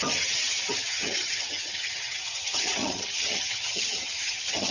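Chopped onions and green chillies sizzling in hot oil in a metal kadai, with a spatula scraping and stirring them against the pan now and then.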